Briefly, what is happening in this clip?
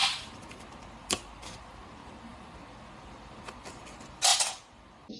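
Four sharp clatters of small plastic objects, a lighter among them, dropping onto a wooden floor.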